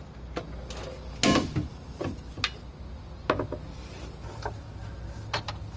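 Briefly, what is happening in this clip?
Handling noise inside a wooden subwoofer enclosure as a woofer is worked into its mounting: irregular knocks, clicks and scrapes of the speaker and hands against the wood, over a steady low hum.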